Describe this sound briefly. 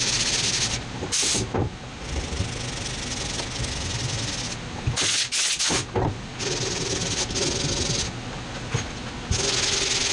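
Body filler being hand-sanded with 80-grit sandpaper.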